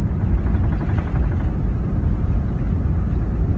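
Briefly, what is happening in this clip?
Airbus A380 cabin noise while climbing out after takeoff: a steady, deep rumble from the four engines and the airflow that eases slowly.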